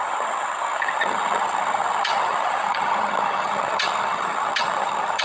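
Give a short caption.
A screwdriver turning a levelling screw in a wooden stand.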